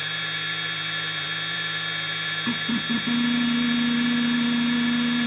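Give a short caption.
High-speed spindle of a CNC router running with a steady whine.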